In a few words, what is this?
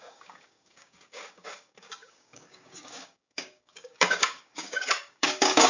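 knife scraping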